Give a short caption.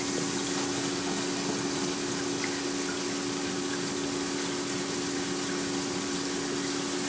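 Steady rush of moving water with a constant low electric hum from a saltwater aquarium's pump and filtration.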